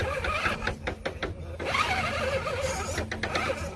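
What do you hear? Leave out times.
RC rock crawler's brushed 540 motor and gear drivetrain whining in bursts under load as it climbs a slick wooden lattice ramp.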